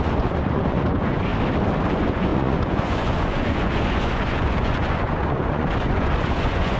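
Wind rushing over a helmet-mounted camera's microphone on a downhill mountain bike at speed, with the tyres rolling over dirt and rock and a steady rattle from the bike.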